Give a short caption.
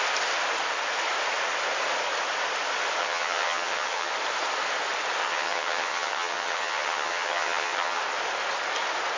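Rushing water, a steady rush. First a small mountain stream splashes down over boulders.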